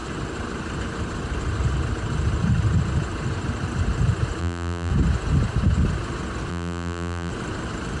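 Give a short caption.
Road vehicle engines idling steadily in traffic held at a closed level crossing.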